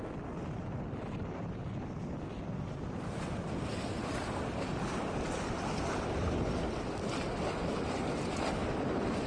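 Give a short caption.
Water rushing along the hull of a moving sailboat, with wind buffeting the microphone.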